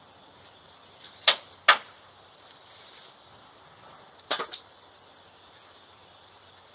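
Two sharp knocks about half a second apart, then a quick cluster of three more knocks about three seconds later, over a faint steady hiss.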